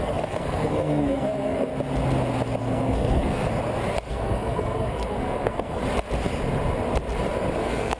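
Wind buffeting a handlebar-mounted camera's microphone while cycling, mixed with car traffic passing on the bridge roadway alongside. A passing vehicle's hum stands out for a couple of seconds about half a second in, and there are a few brief knocks from the bike rolling over bumps.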